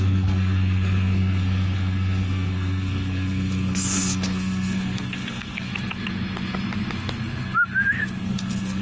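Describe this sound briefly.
A steady low mechanical hum, like an engine running nearby.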